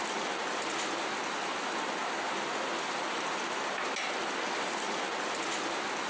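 Sugar syrup boiling hard in a nonstick frying pan, a steady hissing bubble like rain. One sharp tap sounds a little past the middle.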